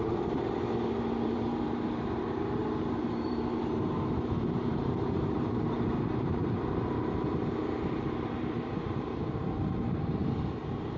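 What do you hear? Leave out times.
Trains on the line through the station.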